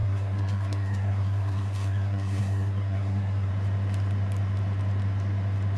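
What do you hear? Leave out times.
Steady low machine hum with no change in level, with a few faint light clicks of handling over it.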